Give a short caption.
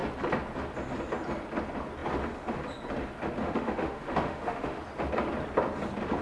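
Washing machine running a wash cycle: a low steady hum with irregular clacking and knocking from the load moving in the drum.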